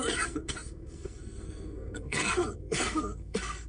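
A woman coughing in several short bursts, with some throat clearing, after a harsh hit from a cannabis vape cartridge; the loudest cough comes about two and a half seconds in. A steady low hum runs underneath.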